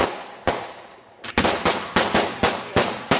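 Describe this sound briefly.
Fireworks going off in a rapid series of sharp bangs and pops.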